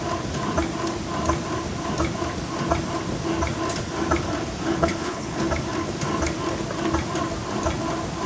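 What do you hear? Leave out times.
Quick, irregular light ticking and clicking from a 4-inch scale Burrell double-crank-compound road locomotive, still hot after a day's steaming, over a steady faint hum.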